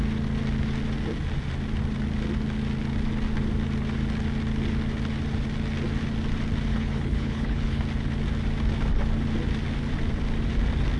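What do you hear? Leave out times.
Pickup truck's engine running steadily under a constant rumble of tyres on a wet mud-and-gravel road, heard from inside the cab, with a hiss of rain and spray.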